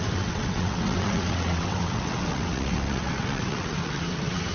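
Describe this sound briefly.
Steady rumble of a running motor vehicle or traffic, heaviest in the low range.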